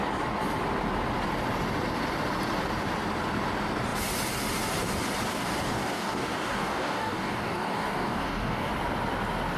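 ScotRail diesel multiple unit moving slowly along a station platform: a steady engine and wheel drone with a faint constant whine. About halfway through a sudden hiss of released air starts and slowly fades.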